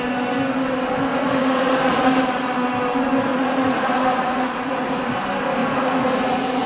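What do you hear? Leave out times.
IAME X30 125 cc two-stroke kart engines of the racing pack, running together at high revs as a steady, high-pitched drone.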